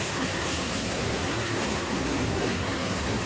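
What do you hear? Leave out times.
Loaded coal cars of a Union Pacific coal train rolling past on steel rails: a steady, continuous rush of wheel and rail noise.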